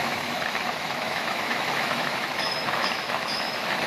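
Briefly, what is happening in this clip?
Plastic water jet ejector running, its outlet discharging a steady rushing, hissing stream of air-laden water into a water tank.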